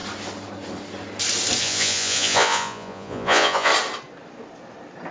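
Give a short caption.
Kitchen tap running water into the sink in two short runs.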